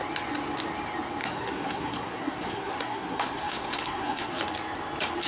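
A small plastic parts bag rustling and crinkling as it is handled and snipped open with scissors, with scattered light clicks.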